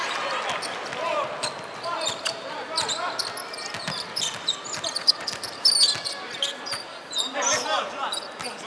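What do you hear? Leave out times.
Basketball being dribbled on a hardwood court, a string of short sharp bounces, under steady voices shouting and talking in a large hall.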